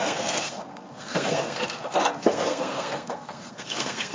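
A shovel blade scraping through hot charcoal briquettes and ash in repeated strokes, the loose coals clinking and rattling, as the coals are pulled back from the base of the trash can.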